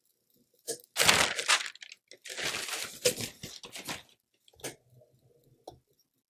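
Sheet of parchment paper rustling and crinkling as it is spread and smoothed over a printed T-shirt on a heat press, in two stretches of a second or two each, with a couple of light knocks near the end.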